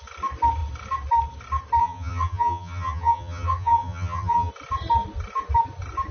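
Cuckoo clock calling the hour: its bellows-and-pipe cuckoo gives repeated two-note calls, high then low, about three calls every two seconds. The calls stop shortly before the end.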